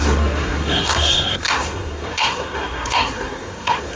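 Kitchen knife chopping green chillies on a wooden cutting board: about six sharp chops, roughly one every two-thirds of a second.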